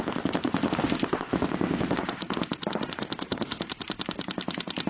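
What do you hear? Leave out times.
Paintball markers firing rapid strings of shots, several guns at once, in a near-continuous stream of pops.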